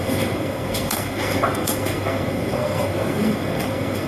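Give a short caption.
Five sharp mechanical clicks at uneven intervals.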